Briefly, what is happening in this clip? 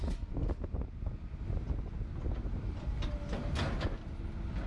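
Komatsu PC220LC track excavator's diesel engine running with a steady low rumble, under a series of sharp knocks and clanks from the working machine.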